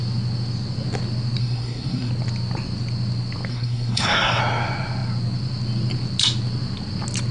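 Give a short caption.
Close-up chewing of a mouthful of rice eaten by hand, with soft mouth noises.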